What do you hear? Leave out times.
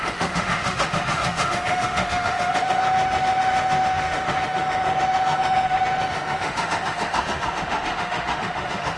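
Norwegian Railways Class 21C steam locomotive No.376 passing under steam, its exhaust beating fast and steady.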